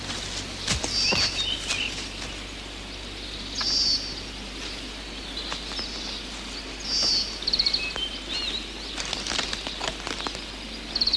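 A songbird repeating a short high trill every few seconds, with other faint chirps. Footsteps on forest leaf litter give a few sharp snaps and rustles, the loudest near the start.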